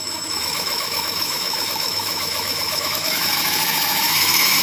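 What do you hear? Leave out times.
Homemade 4×4 RC car's electric drive motor and gearbox running in reverse, turning the drive shafts with a gear whir and rattle.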